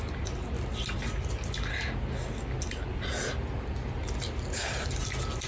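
A child eating instant noodles with chopsticks: chewing and slurping, with short mouth noises and a few sharp clicks, the loudest click near the end.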